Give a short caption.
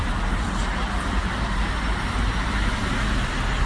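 Road traffic.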